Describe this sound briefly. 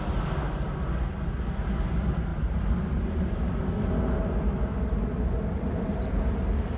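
Jet engines of a departing twin-engine widebody airliner, a Boeing 777, rumbling as it climbs away.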